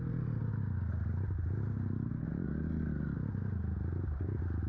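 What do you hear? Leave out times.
Honda CRF dirt bike's single-cylinder four-stroke engine running under changing throttle as the bike rides up a shallow stream, with water splashing and rocks clattering under the tyres.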